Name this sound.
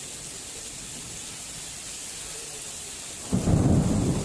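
thunderstorm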